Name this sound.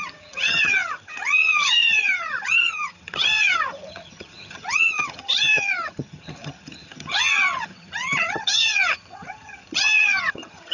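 kitten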